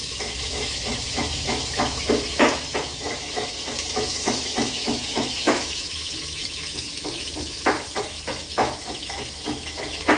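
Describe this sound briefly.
Kitchen cooking sounds: a steady hiss with frequent irregular knocks and scrapes of a utensil against a cooking pot.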